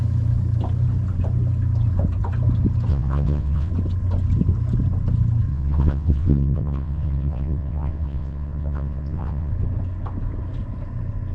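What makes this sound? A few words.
cast net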